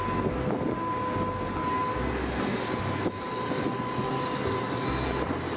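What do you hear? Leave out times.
Large material handler working a grab at a dockside: a loud, steady mechanical din with low rumble and a steady high tone running through it.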